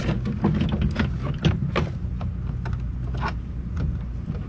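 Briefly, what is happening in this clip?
Irregular sharp plastic clicks and knocks from a car's door trim panel and its push-in retaining clips being handled and refitted.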